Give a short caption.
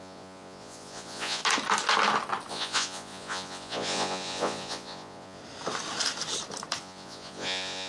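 Chunky orchid bark rustling and clicking as it is pushed down around a phalaenopsis orchid's roots in a thin clear plastic pot, the pot crinkling under the hands, in several bursts.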